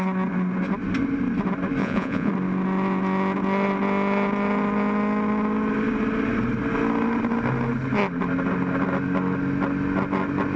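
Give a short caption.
Mk1 Toyota MR2 race car's four-cylinder engine heard from inside the cabin, running hard at high revs.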